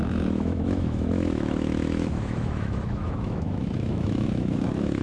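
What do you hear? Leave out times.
Single-cylinder dirt bike engine running as the bike climbs a dirt trail, its pitch rising and falling with the throttle.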